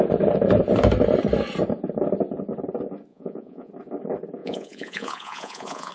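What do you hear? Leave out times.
Rain and wet outdoor noise, in separate stretches.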